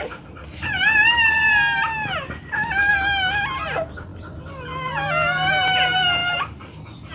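Newborn Siberian husky puppies crying in thin, high-pitched cries, four of them, each a second or two long.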